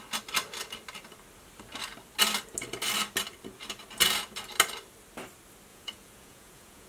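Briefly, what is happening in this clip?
Thin steel cutting dies handled by hand: picked from a pile and set down on a sheet, giving scattered light metallic clicks and clinks, some single, some in quick clusters.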